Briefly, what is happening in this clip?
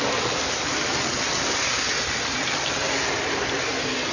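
Märklin Z scale model train running on the layout track.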